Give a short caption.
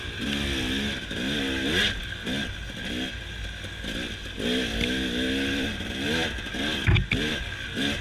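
Dirt bike engine running on a rough trail, its note rising and falling again and again as the throttle is worked. There are three sharp knocks.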